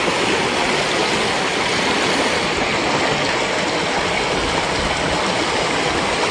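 A shallow stream running steadily over rocks.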